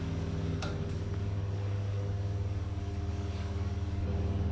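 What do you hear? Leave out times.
Steady low mechanical hum of a running motor or machine.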